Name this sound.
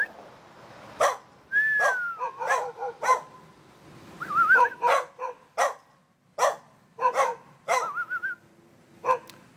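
dog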